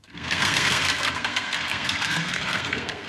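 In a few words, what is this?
model train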